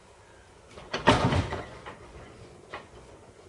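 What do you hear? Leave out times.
211 series electric train starting off from a stop.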